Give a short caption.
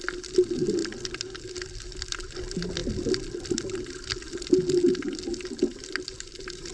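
Underwater sound from a camera held below the surface while snorkeling.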